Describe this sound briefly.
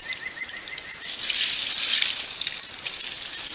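Thick, muddy slurry of mineral attractant and water pouring from a plastic bucket onto a rotten stump, a steady splashing trickle.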